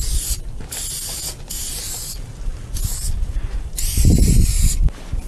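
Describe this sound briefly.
Aerosol spray-paint can sprayed in a series of short hissing bursts, about seven.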